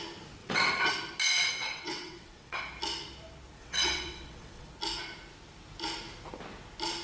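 A series of ringing metallic clangs, about a dozen at an uneven pace of one to two a second, each a sharp strike followed by a pitched ring that dies away; the loudest comes about one and a half seconds in.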